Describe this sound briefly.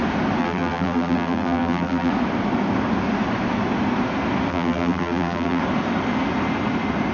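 Cat C13 inline-six diesel of a bucket truck running steadily, driving the hydraulic system while the Altec boom extends and repositions.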